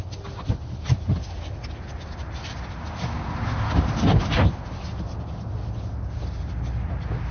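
Hand work in a fibreglass boat: light rubbing and scraping with a few small clicks, then a short louder clatter of knocks about halfway through as boards and tools are moved, over a low steady rumble.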